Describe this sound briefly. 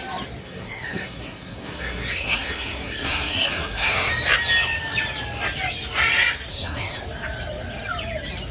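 Many caged birds calling at once: a dense, steady din of short chirps, whistles and squawks overlapping throughout, over a low steady hum.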